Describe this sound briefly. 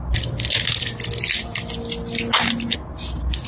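Snack packaging being handled: a cardboard snack box opened and a printed inner snack bag crinkled, in separate bursts of sharp crackles and crunches with quiet gaps between.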